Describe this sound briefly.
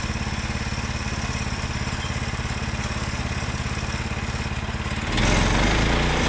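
Petrol engine of a portable bandsaw mill running steadily.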